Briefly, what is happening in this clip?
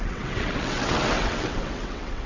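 Small Mediterranean waves breaking and washing up over a sand-and-pebble shore.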